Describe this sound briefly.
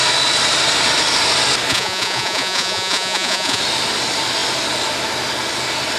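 Diesel freight locomotives working hard up a mountain grade: a steady engine and turbocharger drone with a few faint held tones.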